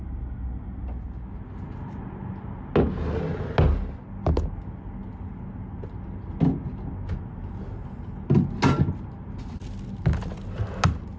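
Food storage containers being handled on a table: a glass snap-lock container and a plastic takeaway box knocking and clacking as they are set down and stacked. There are about nine sharp knocks, the loudest two around three seconds in, over a low steady background hum.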